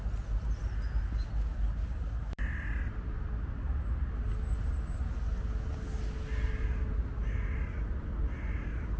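A crow cawing four times, a single caw and then three more about a second apart, over a steady low rumble.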